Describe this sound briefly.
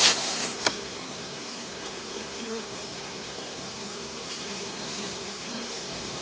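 Many honey bees buzzing around an opened hive, a steady hum.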